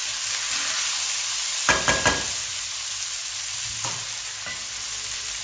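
Boiled rice sizzling in hot ghee in a pan as a slotted spatula stirs it, a steady frying hiss. A quick run of spatula knocks and scrapes against the pan comes about one and a half seconds in, with a couple of lighter ones later.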